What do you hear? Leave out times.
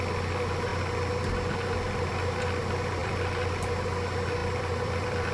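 Steady low electrical hum with hiss and a fainter steady higher tone.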